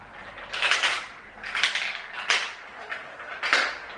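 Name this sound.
marble run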